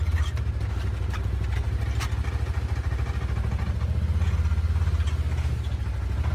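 Can-Am side-by-side engine running steadily with a deep low hum, heard from inside the cab, with a sharp click about two seconds in.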